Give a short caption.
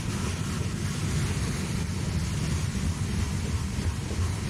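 CSX manifest freight train's gondolas and boxcars rolling past close by: a steady, heavy rumble of steel wheels on rail, with a clickety-clack of wheels over rail joints.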